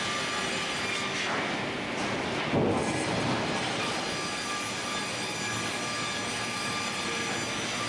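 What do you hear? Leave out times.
Programmable four-blade multiple saw (FORMA DZ-4-650) running steadily with a high whine from its spinning blades, cutting a live-edge board as it feeds through, with a louder cutting surge now and then.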